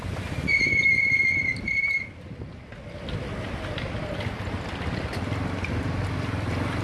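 Wind rush and motorcycle engine rumble from riding alongside a road cycling peloton. About half a second in, a steady high-pitched whistle-like tone sounds for about a second and a half.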